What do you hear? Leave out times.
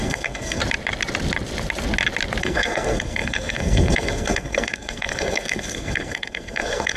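Mountain bike riding fast down a bumpy dirt trail.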